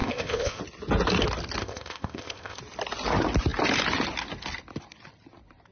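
A car crash heard from inside the cabin: loud crunching and banging impacts in three bursts, dying away about four and a half seconds in.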